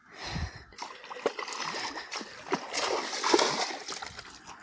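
Water splashing and sloshing in irregular bursts, with a dull thump about half a second in, as a hooked snakehead thrashes at the surface on a live-bait line.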